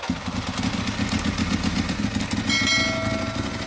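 A motorcycle engine running with a rapid, even beat. A steady higher tone joins about three seconds in.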